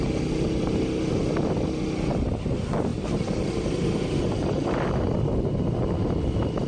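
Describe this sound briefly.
Small two-wheeler engine running steadily under way, with wind rumbling on the microphone.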